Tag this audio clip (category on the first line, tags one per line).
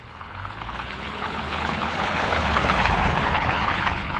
Sound effects > Vehicles
driving
car